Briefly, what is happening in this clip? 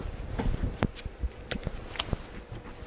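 Scattered light clicks and taps of handling on a tabletop, with a couple of duller thumps late on.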